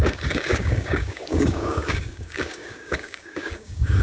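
Footsteps scuffing and crunching on a granite rock slab with loose grit, about two steps a second, as a hiker climbs.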